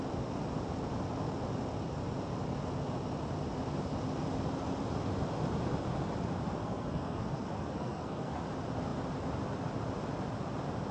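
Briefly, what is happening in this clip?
Steady rush of wind and road noise from a vehicle travelling at constant speed, with a faint low hum held steady underneath.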